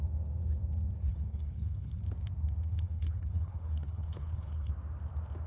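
Deep, steady low rumble, with scattered small clicks and ticks over it.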